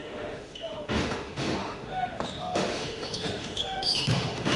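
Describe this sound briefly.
A basketball being dribbled and bounced on a wooden sports-hall floor during play, in a series of sharp thuds, with players' shouts and calls. The sound echoes in a large hall.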